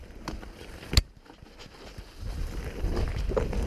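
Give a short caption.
Mountain bike descending a rough singletrack: tyres rumbling over dirt and stones, the bike rattling, with wind on the microphone.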